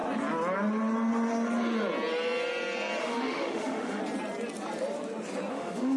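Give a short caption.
Cattle mooing: a run of long, overlapping calls one after another, each rising and falling in pitch.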